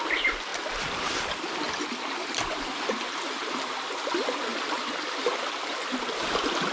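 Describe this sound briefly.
Shallow stream running over gravel riffles, a steady gentle rush of water.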